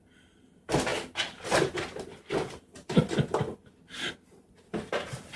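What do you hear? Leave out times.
Empty cardboard 12-pack soda box rustling, scratching and scraping on a tile floor as kittens scramble in and bat at it, in irregular bursts with short pauses and a few sharp taps.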